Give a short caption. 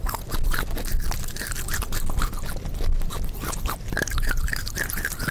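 Repeated biting and chewing of a baked earthenware (terracotta) clay dish coated in a grey clay paste: hard clay crunching and scraping against the teeth, with a quick run of crackles and clicks at each bite.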